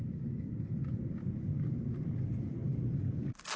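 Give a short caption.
Wind buffeting a handheld camera's microphone in two long gusts.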